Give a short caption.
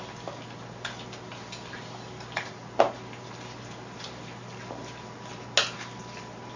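Wooden spoon stirring soaked croissant pieces in an egg-and-milk custard in a bowl: scattered soft taps and wet squelches.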